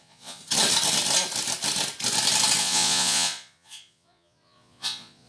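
Pneumatic impact wrench hammering for about three seconds, with a brief dip partway, as it runs the nuts onto the bolts of a walk-behind tractor's two-piece wheel rim. A few short metal knocks follow near the end.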